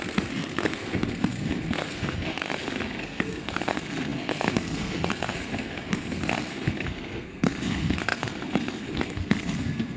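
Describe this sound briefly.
Aerial fireworks shells bursting one after another: many sharp bangs, each trailed by a rumbling echo. They come thick for most of the stretch.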